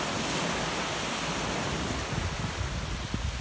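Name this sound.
ocean waves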